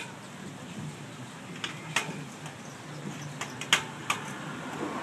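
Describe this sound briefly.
Manual wheelchair frame and quick-release rear wheel being handled and fitted on.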